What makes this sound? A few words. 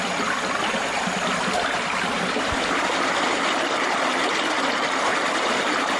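stream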